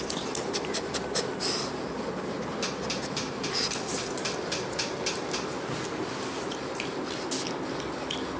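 A pug moving about and nuzzling a hand on a tile floor, making many soft, irregular small clicks and scuffs.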